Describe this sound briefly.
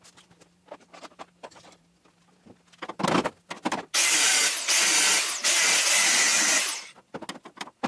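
Angle grinder cutting through the rusty sheet-steel floor pan of a Willys Jeep body tub, in several long cuts with short pauses between.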